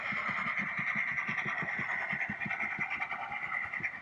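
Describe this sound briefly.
OO gauge Hornby Lord Nelson Class model locomotive and its coaches running along the layout track: a steady high whir with a fast run of low clicks from the wheels.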